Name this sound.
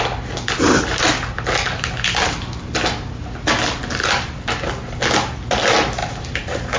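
foil wrapper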